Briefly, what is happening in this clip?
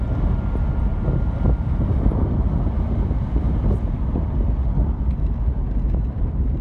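Wind rushing over the microphone with road noise from a moving vehicle, loud and steady.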